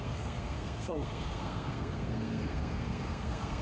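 Steady city street traffic noise, a low rumble of passing vehicles.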